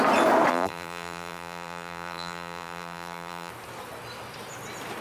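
Miniature ride-on park train: about a second of loud noise aboard, which cuts off suddenly, then the faint low hum and rumble of the small train running along its narrow track.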